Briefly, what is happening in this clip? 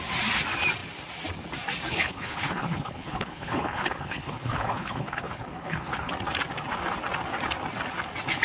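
Express train hauled by a WAP-7 electric locomotive passing close alongside on the next track.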